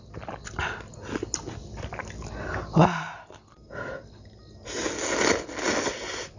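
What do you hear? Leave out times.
Close-up eating sounds of crab ramen: chewing, slurping noodles and broth from a spoon, and many small wet clicks and smacks of the mouth.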